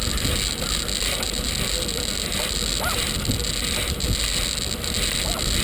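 Wind buffeting a bicycle-mounted camera's microphone, over a low rumble and rattle from the bike rolling along a paved path. Two faint short squeaks, about two and a half seconds in and near the end.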